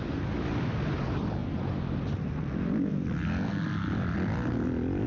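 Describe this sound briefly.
Motocross bike engine heard close up from a bike-mounted camera. The engine comes off the throttle while the bike brakes hard into a corner, and the note drops and goes rough.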